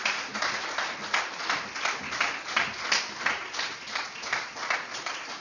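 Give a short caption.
Audience applauding a stage performance.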